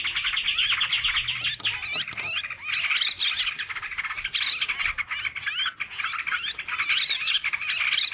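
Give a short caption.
A noisy flock of yellow-vented bulbuls chattering and calling without a break, many birds' short notes overlapping.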